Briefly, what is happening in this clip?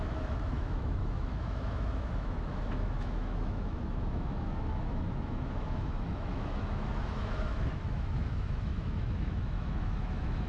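Car driving on city roads.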